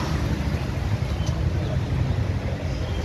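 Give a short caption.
Motorcycle engine running steadily at low speed, a low pulsing rumble, with street traffic around it.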